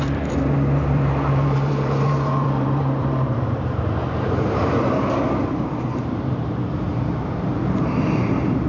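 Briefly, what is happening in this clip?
A motor vehicle engine running steadily, starting abruptly just before this and going on throughout.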